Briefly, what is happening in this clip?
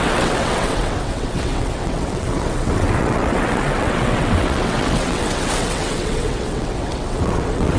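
Ocean waves breaking against a seawall and washing over the promenade.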